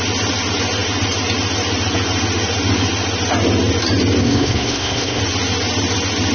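Hot oil sizzling with a steady high hiss as a bhatura deep-fries in a kadhai, with two light clicks of a steel slotted spoon against the pan about three and a half seconds in.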